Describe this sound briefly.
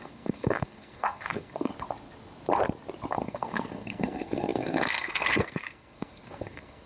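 Close-miked chewing of strawberry mochi ice cream: irregular squishy, wet mouth sounds and smacks.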